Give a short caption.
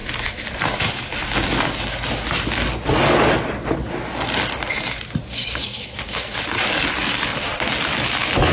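Hands crushing and rubbing gym chalk chunks in loose chalk powder.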